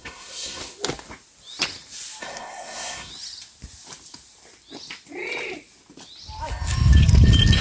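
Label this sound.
goat herd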